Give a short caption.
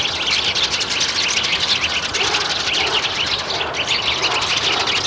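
Eurasian tree sparrows calling.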